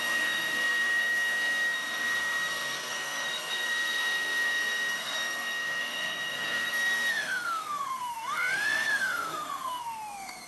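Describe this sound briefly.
Makute PB001 800 W electric blower blowing.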